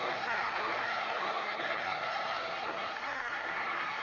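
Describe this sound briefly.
Turboprop engines and propellers of an ATR 72 airliner running as it moves along the runway.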